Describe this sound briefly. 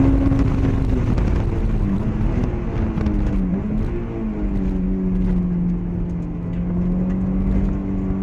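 Honda S2000 AP1's 2.0-litre inline-four, fitted with a catless test pipe, Comptech cat-back exhaust and K&N intake, heard from inside the cabin on a hot lap. Its pitch climbs under acceleration and falls away on lifts and downshifts several times.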